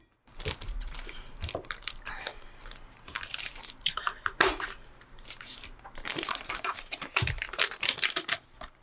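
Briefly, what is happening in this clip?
Plastic packaging crinkling and rustling as it is handled, with irregular knocks of small objects being set down on a table.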